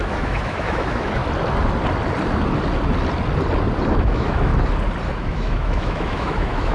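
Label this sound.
waves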